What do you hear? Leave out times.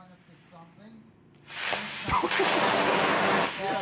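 Model rocket motors firing.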